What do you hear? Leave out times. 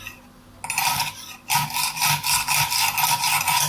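Lansky coarse diamond hone scraping along a clamped knife's edge, taking off the burr.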